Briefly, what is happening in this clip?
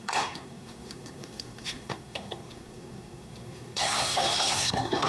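Kitchen food-prep handling: plastic food tubs, a plate and a cutting board set down and moved on a countertop, with scattered knocks and clinks.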